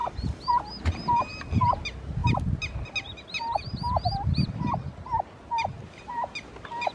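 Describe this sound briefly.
Domestic turkeys calling.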